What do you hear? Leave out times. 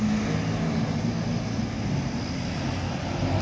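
A steady low mechanical hum from a running motor, over a faint even outdoor noise.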